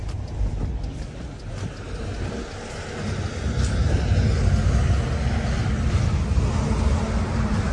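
Low outdoor rumble with wind noise on the microphone, louder from about three and a half seconds in.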